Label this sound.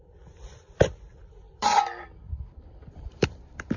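drink can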